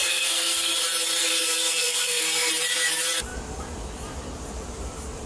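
Ozito angle grinder cutting steel flat bar: a loud grinding hiss over a steady motor whine for about four seconds. The whine stops abruptly, leaving a quieter low rumble.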